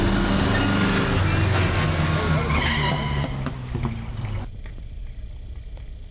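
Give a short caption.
Vintage cars driving past. First comes an old touring car's engine with a fast, even pulsing. It changes suddenly to another vintage car's engine running loudly.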